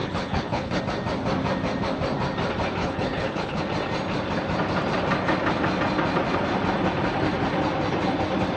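Hydraulic rock breaker on an excavator hammering rock in a fast, steady run of blows, several a second, over the running of diesel excavator engines.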